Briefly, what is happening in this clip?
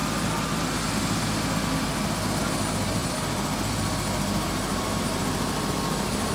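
Airbus AS350 Écureuil helicopter running on the ground with its rotor turning: a steady turbine whine over the low beat of the main rotor.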